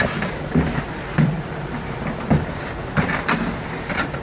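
A large cardboard appliance box being handled and lifted, giving a few short knocks and bumps about a second apart, the loudest about two and a half seconds in.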